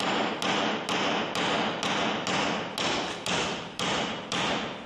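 Hammer blows struck at a steady pace, about two a second, eleven or so in all, each with a short echoing tail.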